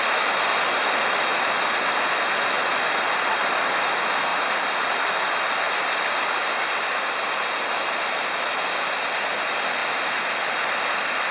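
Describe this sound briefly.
Ocean surf breaking on a sandy beach.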